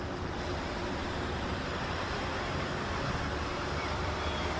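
Steady harbourside ambience: an even wash of wind and water with a low rumble underneath.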